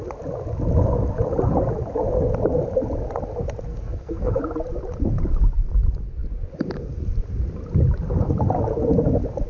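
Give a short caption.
Muffled underwater rumbling and gurgling of moving seawater, heard through a submerged GoPro 5's microphone, rising and falling in uneven surges.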